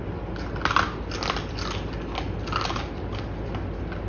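A dog chewing something crunchy, in irregular crunches, the loudest about a second in.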